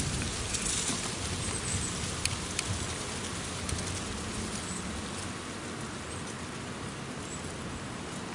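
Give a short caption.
Light crackling and rustling in dry leaf litter.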